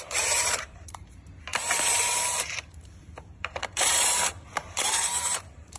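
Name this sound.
electric screwdriver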